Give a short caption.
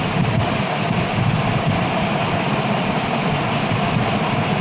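Steady low rumbling noise of a gas stove burner running under an iron tawa on which whole cumin seeds are dry-roasting.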